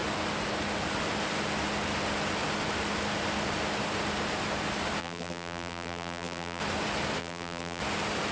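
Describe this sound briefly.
Steady rush of airflow over the camera during flight, an even noise that doesn't change, with a constant low hum underneath.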